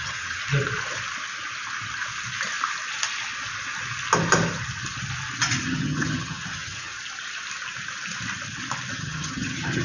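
Stuffed brinjals frying in hot oil in a stainless steel kadai, a steady sizzle, with a few sharp clinks about halfway through as more brinjals go into the pan.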